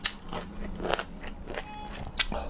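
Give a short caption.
Close-miked chewing of lemon chicken feet.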